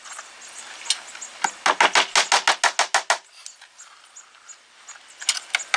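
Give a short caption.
Vinyl siding panel being handled and pressed into place, making about four short bursts of rapid clicking, with lighter scattered clicks and rustling in between.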